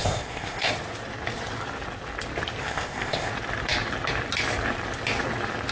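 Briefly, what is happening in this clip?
A wooden spatula stirs eggplant and bok choy in a simmering sauce in a metal wok: a soft steady bubbling and sizzling with frequent sharp knocks and scrapes of the spatula against the pan.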